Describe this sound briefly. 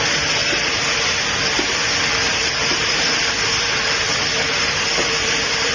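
Automatic cap assembly machine running, with its vibratory bowl feeder and rotary indexing table: a steady, dense mechanical noise under a held hum that breaks off briefly several times.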